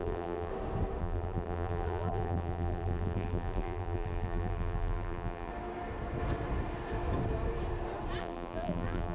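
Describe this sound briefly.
Swinging glider ride in motion: a continuous loud rumble with a steady whine from the ride's machinery as the gondola travels around its circuit.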